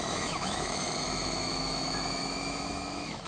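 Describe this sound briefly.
Electric mini food chopper's motor running steadily as its blade minces mushrooms finely. It stops for an instant just after starting.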